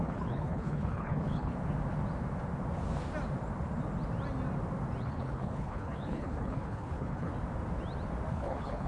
Campolide, Portugal - Passeio Sonoro: Calhau - Serafina
Passeio sonoro entre o Parque do Calhau e o Bairro da Serafina, em Lisboa.
5 November, ~15:00